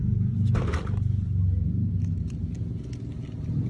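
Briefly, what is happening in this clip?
A steady low rumble.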